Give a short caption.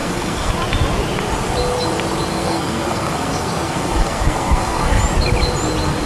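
Small birds chirping and twittering faintly in short scattered calls over a quiet outdoor background.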